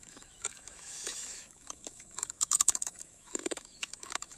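Cooked crab shell cracking and crunching between the teeth as it is eaten by hand: a run of sharp, irregular clicks and crunches, loudest about two and a half to three seconds in.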